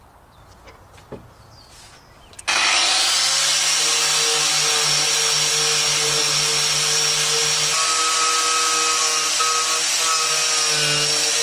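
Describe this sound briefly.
Angle grinder with a wire brush running steadily, stripping rust from an old iron handle held in a bench vise.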